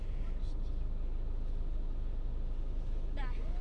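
Steady low rumble of a car idling, heard inside the stationary car's cabin.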